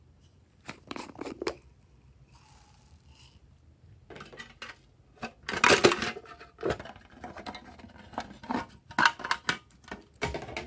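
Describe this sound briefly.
Handling noises of slime add-ins being picked up and placed over a glass dish: clusters of clicks, taps and crackles.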